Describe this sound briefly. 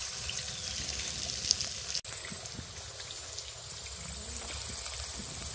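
Running water trickling and splashing, as from a tap, with small knocks now and then. The sound changes abruptly a few times.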